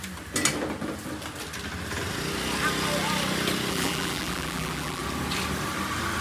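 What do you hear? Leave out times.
Small motor scooter engine running and getting louder as it pulls away, with people talking over it and a couple of sharp clicks.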